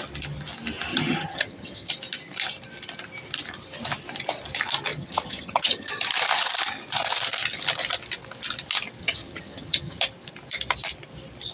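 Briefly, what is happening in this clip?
Plastic snack packets crinkling and rustling as they are handled, louder in a few bursts.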